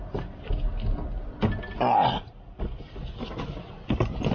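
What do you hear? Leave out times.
Scattered knocks and bumps as parts of a wheelchair are stowed on a car's passenger seat and a man shifts his weight in the driver's seat, with a couple of short strained grunts.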